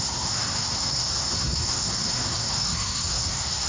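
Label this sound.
insects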